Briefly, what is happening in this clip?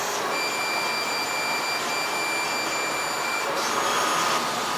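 A massage mattress's kneading and vibration motors running with a steady mechanical hum.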